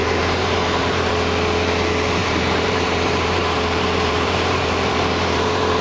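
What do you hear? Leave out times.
High-wing light aircraft's piston engine and propeller droning steadily, heard from inside the cabin with a rush of air noise.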